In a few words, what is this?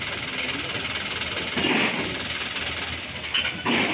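metal parts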